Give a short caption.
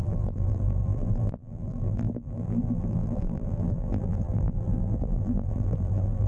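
Wind rushing over an action camera's microphone on a Yamaha MT-15's ride at speed, with the bike's single-cylinder engine running underneath. The noise drops out briefly a few times.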